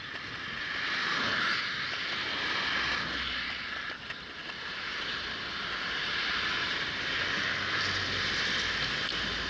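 Steady outdoor street noise: a hiss of wind and traffic on the microphone, with one sharp click about eight and a half seconds in.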